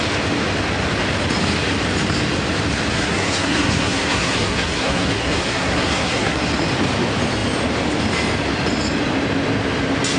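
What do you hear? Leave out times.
Freight train's autorack cars rolling past at steady speed, a continuous rumble of steel wheels on rail with clicking over the rail joints and a few sharper metallic clicks.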